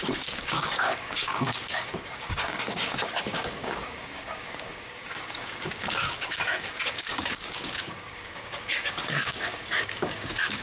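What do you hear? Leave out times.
A corgi and a cairn terrier play-wrestling on a vinyl floor: irregular scuffling and sharp clicks of paws and claws, with short dog vocal sounds now and then.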